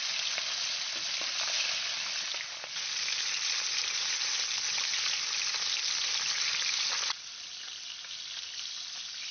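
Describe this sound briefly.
Whole small bata fish deep-frying in hot oil in a wide iron pan, a loud steady sizzle with spatulas stirring and turning the fish.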